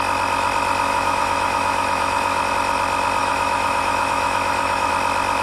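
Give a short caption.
Portable 12-volt DC tyre inflator (mini air compressor) running steadily with a constant whine as it pumps up a car tyre toward its preset 34 psi cut-off.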